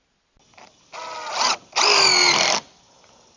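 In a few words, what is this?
power drill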